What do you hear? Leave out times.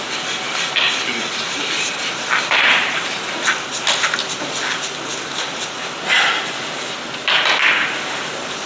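Billiard hall ambience: a dozen or so scattered sharp clicks and knocks over low room noise and faint murmur.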